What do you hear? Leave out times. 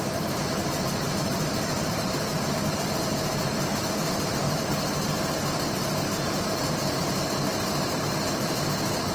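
Diesel engine of a 140-tonne rail-mounted breakdown crane running steadily as the crane slews round.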